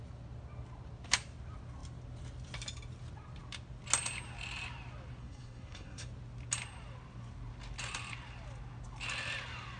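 Metal tools and hardware clinking, several sharp clinks with a short ringing, and near the end a few short bursts of a tool running, the last one the loudest.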